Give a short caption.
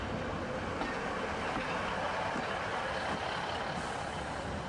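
Class 153 single-car diesel railcar drawing into a platform: its underfloor Cummins diesel engine running and its wheels clicking over rail joints.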